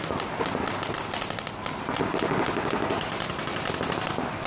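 Paintball markers firing rapid, uneven strings of shots, several a second.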